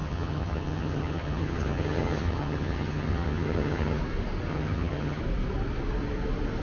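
Steady city street ambience: a low rumble of traffic with faint voices mixed in.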